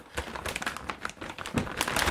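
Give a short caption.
Motherboard packaging being handled as the board is pulled from its box: continuous crinkling and rustling with many small clicks.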